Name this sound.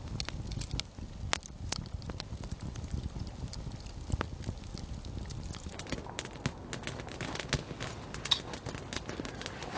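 campfire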